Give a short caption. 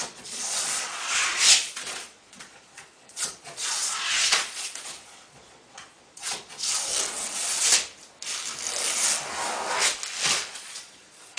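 Application tape being peeled off a vinyl cornhole wrap while hands rub the vinyl down.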